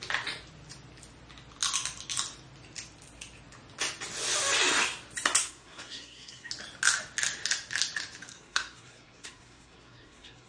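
Cooked Dungeness crab leg shells being cracked and picked apart by hand, with the meat sucked out: irregular sharp cracks and snaps, with a longer scraping stretch about four seconds in and a quick run of snaps near the end.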